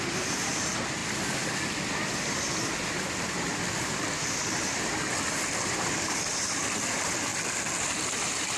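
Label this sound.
waterfall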